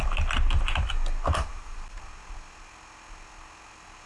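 Computer keyboard typing: a quick run of keystrokes over the first second and a half, ending with one louder click.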